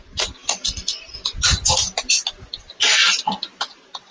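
Computer keyboard typing: irregular, spaced-out keystrokes, with a short rush of noise about three seconds in.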